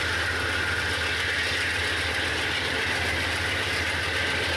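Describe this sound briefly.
Horn of a passing Amtrak GE Genesis diesel locomotive sounding a series of blasts.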